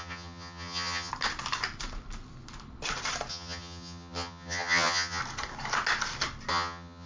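Plastic wrapping on trading-card boxes and packs being torn open and crinkled, in scattered quiet rustles with a few light clicks from handling.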